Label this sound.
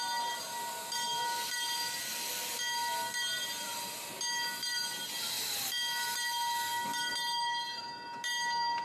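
train bell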